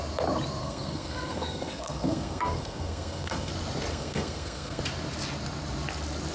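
Carrot pieces dropped one at a time into a pot of hot water: several small, sharp plops and clicks about a second apart.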